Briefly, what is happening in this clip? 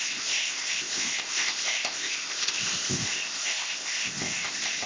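A small angle grinder with a sanding disc sanding a curved wooden chair leg: a dense rasping with a whine that dips and recovers as the disc is pressed into the wood.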